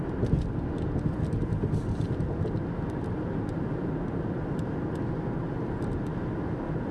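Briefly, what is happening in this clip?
A car driving on the road.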